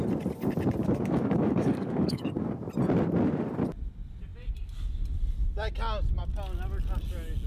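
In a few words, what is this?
bicycle tyres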